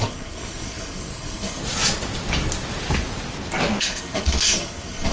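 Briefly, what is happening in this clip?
Knife scraping and slitting tape on a polystyrene foam shipping box.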